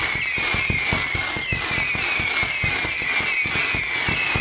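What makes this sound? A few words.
fireworks battery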